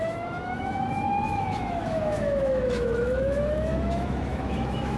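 A siren wailing with a slow rise and fall: the pitch climbs, dips to its lowest about three seconds in, then climbs again, over a low steady rumble.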